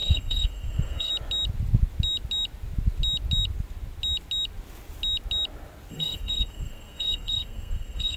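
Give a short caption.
DJI Phantom 3 low-battery warning beeping.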